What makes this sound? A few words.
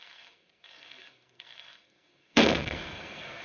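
explosion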